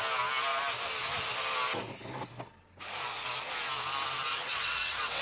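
Angle grinder running against a steel plate, its whine wavering as the disc is pressed on the metal. The sound breaks off for about a second near the middle, then the grinding resumes.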